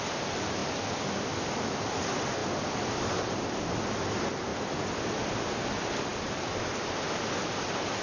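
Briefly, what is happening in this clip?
Ocean surf breaking and washing over rocks and boulders, a loud, steady rush of water.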